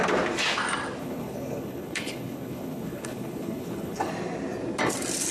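A few light clicks against a stainless steel pan, then about five seconds in a sharp knock as a pat of butter drops into the hot pan and starts to sizzle softly.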